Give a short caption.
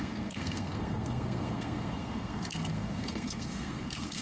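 Close-up chewing and biting of crispy fries and a gyro, with a few sharp clicks and crunches.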